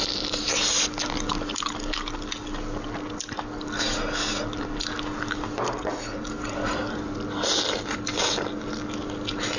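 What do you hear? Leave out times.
Close-miked mouth sounds of a person biting and chewing stuffed lamb tripe parcels: a steady stream of short smacks and clicks, over a constant low hum.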